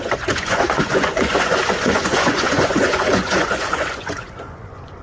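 Water splashing and sloshing in a plastic tub as a husky paws and stomps about in it, a busy run of splashes that dies down after about four seconds.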